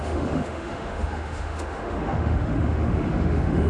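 Steady low rumble inside a moving Roosevelt Island Tramway aerial cabin as it rides its cables, growing a little louder near the end.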